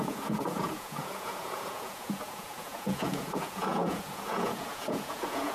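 Plywood drawer dividers being set into a wooden drawer: a series of light wooden knocks and clatters, with a short stretch of wood sliding against wood about four seconds in as the pieces settle into place.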